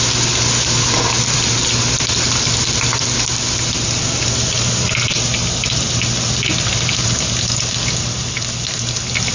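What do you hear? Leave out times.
Breaded chicken of the woods mushroom pieces deep-frying in hot oil in a pan: a steady sizzle with many scattered crackles and pops.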